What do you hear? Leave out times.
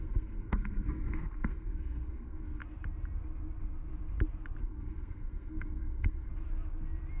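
A car driving along a road, heard from a camera mounted on its hood: a steady engine hum and tyre rumble.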